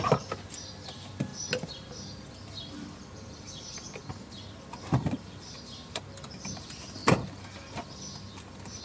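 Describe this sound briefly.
Scattered sharp clicks and knocks of plastic interior trim being pried loose and handled as a 2011 Toyota RAV4's center-console shifter surround is taken apart, with birds chirping faintly in the background.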